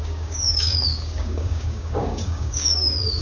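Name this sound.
animal call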